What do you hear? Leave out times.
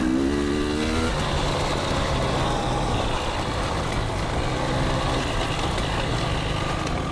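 KTM 300 EXC two-stroke dirt bike engine revving up and down repeatedly as the throttle is worked through the gears, its pitch climbing and falling in quick sweeps.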